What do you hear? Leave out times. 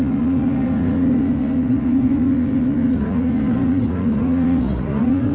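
Ski-Doo Gen 5 turbocharged two-stroke snowmobile engine running at high, steady revs, wavering a few times.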